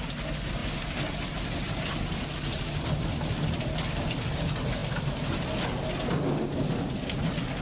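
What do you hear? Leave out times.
1993 Zeno ZTLL 1600/1730 grinder running: a loud, steady mechanical din with a low hum under a dense, rapid crackling rattle.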